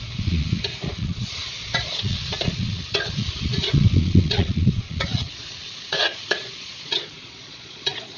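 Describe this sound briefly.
Pork and mixed seafood sizzling in hot oil in a steel wok as a metal ladle stirs and scrapes them.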